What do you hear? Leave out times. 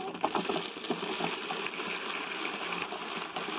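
Dry chicken feed (pellets mixed with corn) pouring steadily out of a plastic bucket into a plastic tube feeder, a continuous rain-like rush of grains.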